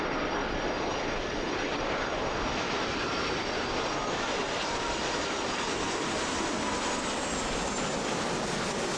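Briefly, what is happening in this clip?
Airbus A330 twin-engine jet airliner on landing approach passing the listener.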